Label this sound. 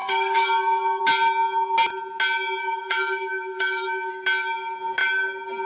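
temple bell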